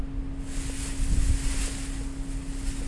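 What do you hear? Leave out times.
Gusty typhoon wind buffeting the microphone in uneven low rumbles.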